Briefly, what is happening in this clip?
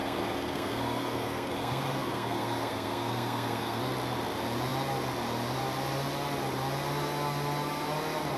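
Chainsaw engine running steadily at idle.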